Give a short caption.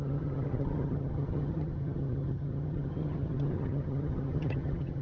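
Steady rumble of a car's engine and tyres on the road, heard from inside the cabin.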